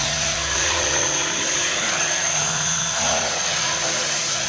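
Radio-controlled model helicopter in flight: its motor and rotor run with a steady high whine, the lower note shifting about three seconds in as it manoeuvres.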